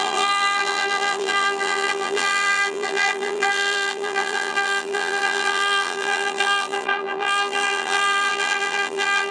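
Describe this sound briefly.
Desktop 6090 CNC router spindle whining at a steady high pitch while its bit carves a relief into a wooden board. A rough, uneven rasp of the cutter biting the wood runs under the whine.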